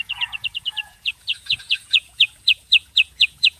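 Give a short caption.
Black-headed bulbul (kutilang sutra) singing.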